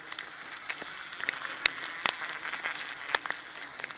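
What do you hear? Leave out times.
Rustling and crackling of leaves, bark and clothing rubbing close to the microphone as a climber moves up a tree, with many small clicks and snaps.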